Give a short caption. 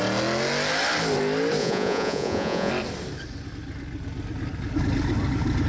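Cars accelerating hard through the gears, the engine pitch climbing and dropping back at each shift, with a rush of noise as they pass.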